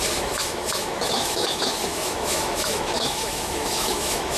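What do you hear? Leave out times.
Metal wok ladle scraping and clanking against a black iron wok as noodles are stir-fried and tossed over a high flame, with many quick irregular strikes over a steady sizzle.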